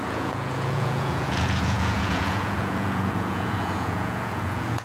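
An engine running with a low steady hum that swells slightly about two seconds in. A sharp click about half a second in, and another near the end.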